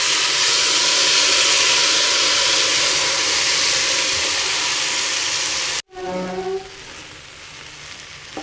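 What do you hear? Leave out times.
Cashews, almonds and raisins frying in ghee in an aluminium pressure cooker, stirred with a spatula.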